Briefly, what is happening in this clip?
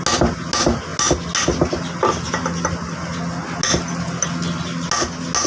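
Hammer striking a steel chisel to dress the grooves of a flour-mill (atta chakki) millstone: sharp metallic taps in irregular runs.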